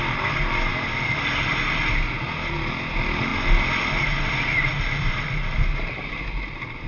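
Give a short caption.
Honda CRF450X dirt bike's single-cylinder four-stroke engine running under riding load, with wind on the microphone.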